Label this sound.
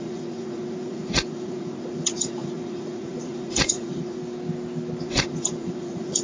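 computer mouse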